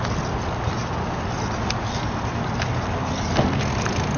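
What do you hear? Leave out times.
Bicycle rolling over cracked asphalt: steady tyre rumble with scattered small clicks and rattles, under a steady low hum.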